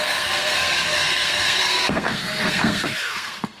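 Cordless drill running with a twist bit boring through a thin metal mason jar lid, a steady high whine that stops about two seconds in. A few knocks and clatters follow.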